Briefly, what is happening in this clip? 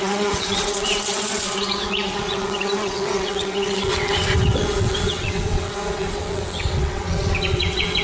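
A crowd of solitary bees buzzing at their nest burrows in a sandy cliff face: a steady, many-voiced hum.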